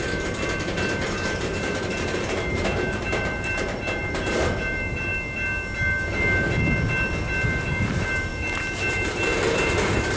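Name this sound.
freight train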